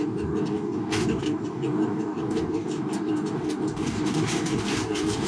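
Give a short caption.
A steady, engine-like mechanical hum, with intermittent crinkling and rustling of plastic sachet strips being handled.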